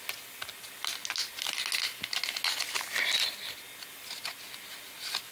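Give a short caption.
Foil wrapper of a Pokémon card booster pack crinkling and crackling as it is cut open with scissors and handled.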